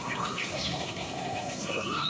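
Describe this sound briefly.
Forest birds calling.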